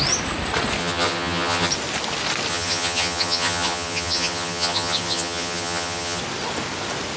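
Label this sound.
birds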